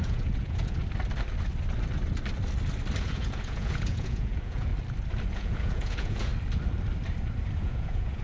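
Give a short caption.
Mountain bike rattling over cobblestones at speed, a constant stream of knocks and jolts from the frame and wheels, under heavy wind rumble on the handlebar camera's microphone.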